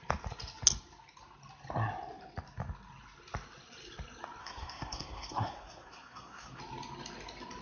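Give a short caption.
HO-scale model trains running on a layout: a steady running noise with a few sharp clicks scattered through.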